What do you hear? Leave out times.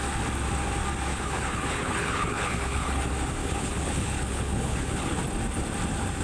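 Motorcycle engine running under way on a wet road, with a steady rush of road and tyre noise; the engine note shifts in pitch a few times.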